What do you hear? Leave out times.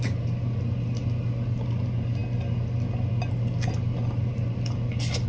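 Large cooked prawns being peeled by hand: a scattered series of small crackling clicks as the hard shells are pulled and snapped apart.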